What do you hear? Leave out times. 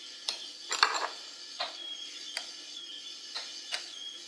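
Scattered light clinks and knocks against glass jars as wet silk is pushed down into them.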